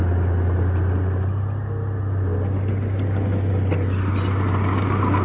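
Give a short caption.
Heavy diesel engine of earth-moving machinery running with a steady deep hum, easing off briefly a few times, with scattered light clanks over it.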